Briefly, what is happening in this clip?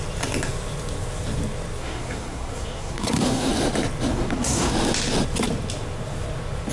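Irregular clicks, taps and light clatter of small hand tools, such as a soldering iron and a desoldering pump, being picked up and handled on a workbench, mixed with close rustling.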